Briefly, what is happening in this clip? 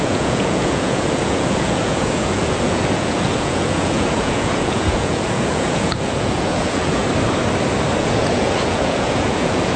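Rushing mountain river.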